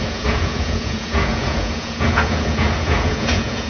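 Water-bath canner with jars of pickled beets heating on the stove: a steady hiss over a low hum, with a few light clinks scattered through it.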